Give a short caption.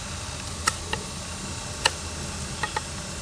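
Knife shaving a wooden axe handle to fit the head: a scatter of short, sharp clicks, about eight in all at irregular spacing, as the blade takes off thin cuts.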